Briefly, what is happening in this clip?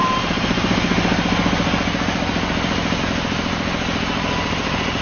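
Sawmill band saw running steadily while ripping an acacia log, a dense, loud machine noise.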